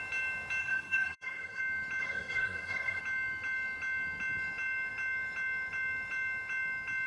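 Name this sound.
crossing bell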